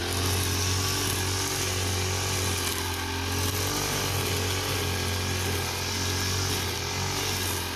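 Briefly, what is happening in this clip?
Backpack petrol brush cutter running steadily at high speed, its trimmer line cutting grass, the engine's pitch wavering slightly.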